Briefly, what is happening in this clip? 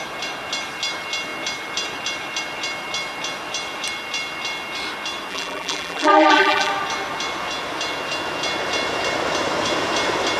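Alco diesel locomotive approaching: faint steady pulsing for most of the time.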